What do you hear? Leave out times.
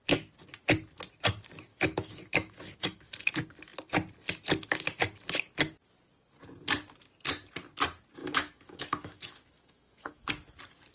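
White slime with small beads being poked, pressed and stretched by fingers: fast, irregular runs of sticky clicks and pops.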